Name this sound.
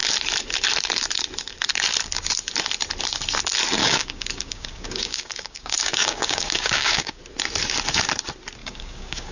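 foil wrapper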